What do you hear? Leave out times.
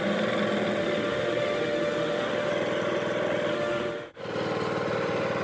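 A machine running steadily with a constant hum.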